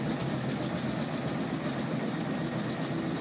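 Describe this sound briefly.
Hajdú Energolux top-loading washing machine on its spin.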